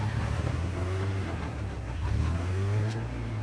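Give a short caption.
Jeep Wrangler TJ's engine running at low speed as it crawls over boulders, the revs swelling and easing again and again under load.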